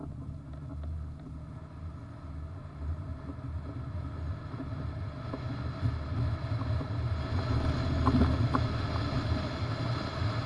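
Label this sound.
wind noise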